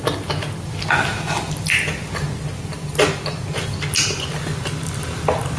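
Eating sounds: about half a dozen light clicks and taps, roughly one a second, as chopsticks and a wooden spoon touch a ceramic plate while scooping rice. A low steady hum runs underneath.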